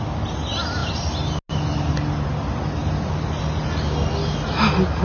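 Steady outdoor background noise with a low hum and faint bird chirps. The sound drops out completely for a split second about one and a half seconds in, and there is a brief louder sound near the end.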